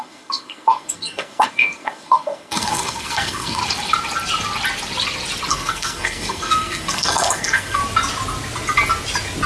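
Water dripping into terracotta vessels, each drop a short pitched plink. About two and a half seconds in, water poured from a small jug adds a steady trickle with many overlapping plinks and a falling gurgle.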